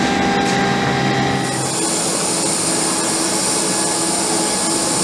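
Steady hum and hiss of aircraft machinery: a low, even hum for the first couple of seconds, giving way to a brighter, higher hiss with a faint high whine.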